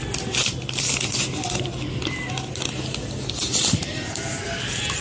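A smart watch's white packaging sleeve being handled as its charging cable is pulled out: irregular short crackles and rustles of the wrapper, with small cable clicks.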